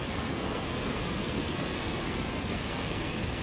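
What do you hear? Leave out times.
Steady, loud rush of fast-moving water, an even noise that holds unbroken throughout.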